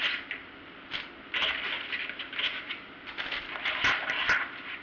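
Lobster tails and shrimp being handled in a plastic bowl: irregular scraping and clattering of shell against plastic, with a couple of sharp clicks about four seconds in.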